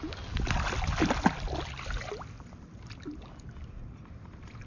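A hooked trout splashing at the water's surface as it is brought to the net, with short gurgles of water. The splashing is busiest for about the first two seconds, then dies down.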